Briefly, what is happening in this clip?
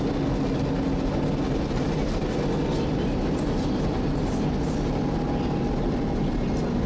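Volvo B7TL double-decker bus's engine cooling fan running with the engine, heard inside the passenger saloon as a loud, steady drone.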